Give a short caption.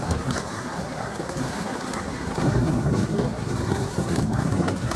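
Wind buffeting the microphone, with choppy water splashing against a small boat's hull.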